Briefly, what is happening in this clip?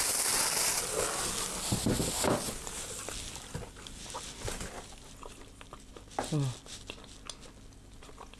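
Thin plastic bag crinkling and rustling as it is handled.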